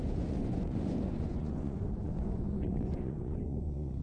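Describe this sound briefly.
Sport motorcycle engine heard from the rider's own bike.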